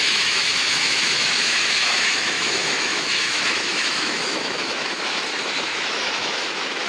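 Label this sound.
jet engine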